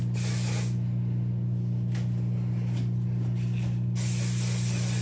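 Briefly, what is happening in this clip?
Aerosol can of Garnier Fructis ultra strong hold hairspray spraying in bursts.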